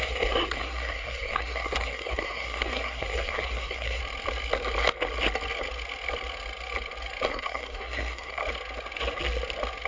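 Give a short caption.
Mountain bike ridden down a rough dirt singletrack, heard from a handlebar-mounted GoPro: steady wind rumble on the microphone with constant rattling and knocks from the bike over the ground.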